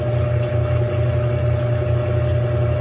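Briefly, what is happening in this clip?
GE Imagination 10 kg top-loading washing machine (LVGE1020) in its final spin at 670 RPM, the basket spinning at a constant speed. The motor and drum give a steady low hum with a steady whine above it.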